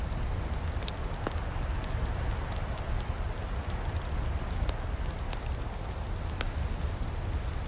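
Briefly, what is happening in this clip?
Wood campfire crackling, with sharp pops at irregular moments over a steady low rumble.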